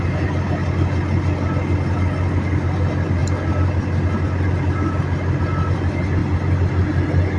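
Concrete mixer truck's diesel engine idling steadily, with a constant low hum.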